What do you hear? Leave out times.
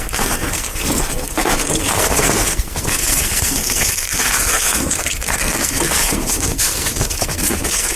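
Plastic packaging crinkling and rustling in an irregular run of small crackles as a parcel's plastic mailer and inner white wrapping are cut and pulled open by hand.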